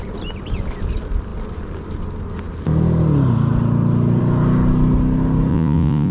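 A motor vehicle's engine close by, starting abruptly about two and a half seconds in with a steady hum whose pitch drops briefly and then holds. Before it there is a rushing noise of wind and road.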